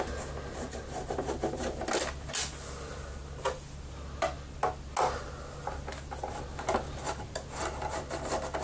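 Hard plastic parts of a Gtech AirRam cordless vacuum being handled and screwed apart: a scatter of sharp clicks and knocks, the loudest in the first half, with faint rubbing and scraping between them.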